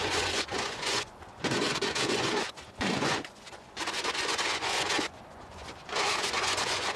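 Plywood star edge being smoothed by hand: about five long rubbing strokes, each roughly a second, with short pauses between them.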